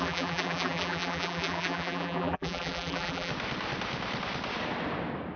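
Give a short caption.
CMMG Mk W-15 rifle in .458 SOCOM firing full auto: a long string of rapid shots.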